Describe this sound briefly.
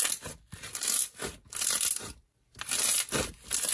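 Semi-floam slime being squeezed and stretched by hand, its foam beads giving irregular crunchy crackling.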